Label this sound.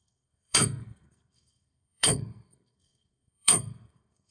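hammer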